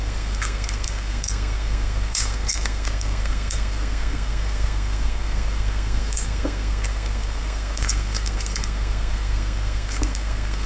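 Small, sparse metallic clicks and scrapes of a precision screwdriver tip working at the back of a brass Abloy Easy lock cylinder while taking it apart, the sharpest click about two and a half seconds in.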